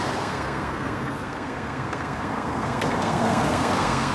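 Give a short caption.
Road traffic: cars passing by one after another, with four clear pass-bys swelling and fading.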